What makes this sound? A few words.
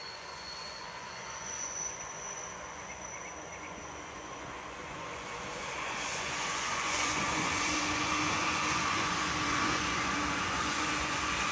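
freight train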